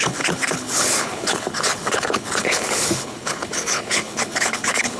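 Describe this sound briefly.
Marker pen scratching and squeaking on a paper target in many short strokes, marking the buckshot pellet holes.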